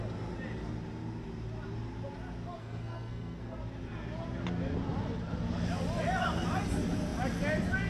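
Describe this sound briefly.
A car engine idling steadily, with people talking around it.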